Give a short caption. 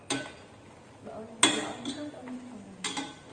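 A metal spoon clinking and scraping against an aluminium pot as pieces of braised pork are turned in the sauce: about ten sharp knocks at uneven intervals.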